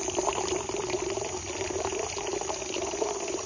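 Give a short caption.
Spring water welling out of the ground and running in a steady gurgling trickle, with a constant high-pitched insect chorus over it.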